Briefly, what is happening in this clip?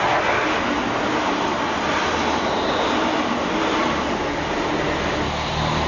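A passenger train approaching and running through the station, with a steady loud rumble and rail noise.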